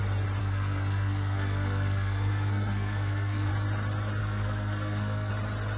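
Boat's outboard motor running at a steady speed with a constant low drone, over the rushing hiss of water past the hull.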